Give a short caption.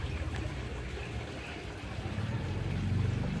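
Water trickling into a garden pond.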